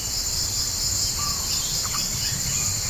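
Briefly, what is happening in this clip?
Steady, pulsing high-pitched insect chorus with a low background rumble, and faint short calls now and then.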